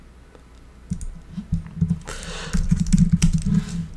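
Computer keyboard typing: a string of uneven key clicks, thickening near the end, as a terminal command is edited. A short hiss sounds about halfway through.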